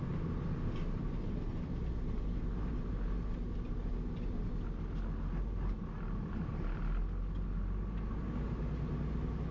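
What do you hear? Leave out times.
1994 Dodge Cummins 5.9-litre inline-six diesel running steadily, heard from inside the cab, its engine note shifting a little a few times as it works the plow.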